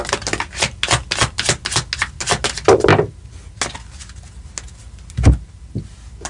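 Tarot cards being shuffled by hand: a rapid run of crisp card clicks for about four seconds, then a few scattered taps and one louder knock about five and a half seconds in.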